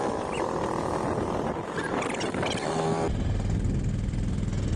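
Mercury outboard motor pushing an inflatable dinghy along at steady speed, with wind noise over it. About three seconds in the sound changes abruptly to a lower, steadier engine hum.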